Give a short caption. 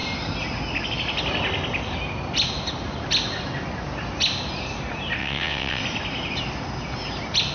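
Small birds singing: clusters of quick, downward-slurred notes.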